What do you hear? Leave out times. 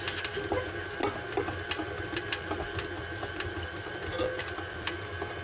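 Electric stand mixer running steadily, its motor and gears humming as the beater mixes cake batter in a glass bowl.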